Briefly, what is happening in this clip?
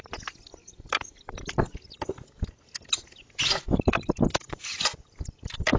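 Irregular knocks and clicks.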